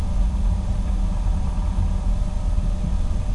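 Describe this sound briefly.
Car driving, heard from inside the cabin: a steady low rumble of engine and tyres on the road.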